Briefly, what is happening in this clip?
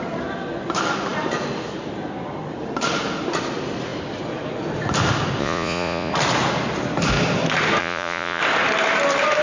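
Badminton rally: sharp racket strikes on the shuttlecock at irregular intervals, with court shoes squeaking on the hall floor and footfalls between them.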